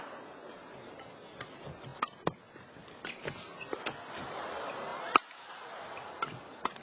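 Badminton men's doubles rally: a run of sharp racket strikes on the shuttlecock at irregular intervals, the loudest about five seconds in, over arena crowd noise that swells near the end.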